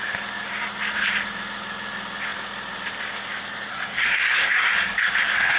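A faint steady hum, then from about halfway in irregular rustling and scraping of the camera being handled against clothing, with a sharp click near the end.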